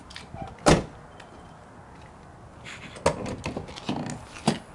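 2002 Mercury Mountaineer's rear side door shut with one loud slam about a second in, then a run of clicks and knocks near the end as the rear liftgate is unlatched and opened.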